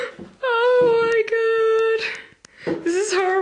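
A girl's high, drawn-out wordless wail, held on one pitch for over a second, then more voice sounds near the end, with a few short sharp clicks in the middle.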